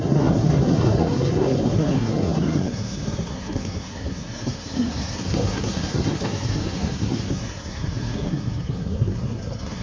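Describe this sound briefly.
Motorcycle on the move, its engine running under heavy wind noise on the phone microphone.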